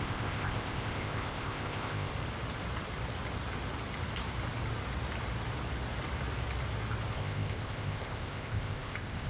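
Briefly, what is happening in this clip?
Steady rain falling: an even hiss over a low rumble, with a few louder single drops ticking through it.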